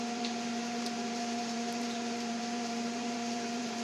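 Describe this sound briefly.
A steady hum of several even tones with a hiss behind it, unchanging throughout, with a couple of faint ticks.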